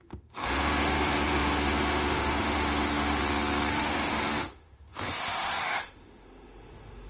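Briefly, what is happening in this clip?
Makita 18V cordless rotary hammer drilling a 10 mm bit into a concrete block, running steadily at full speed.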